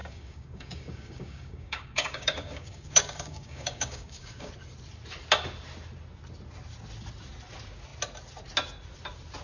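Scattered light metallic clicks and taps of a hex key working the steel mounting bolts as they are tightened down on a pressure washer pump, the sharpest tap about two and a half seconds in. A faint steady low hum runs beneath.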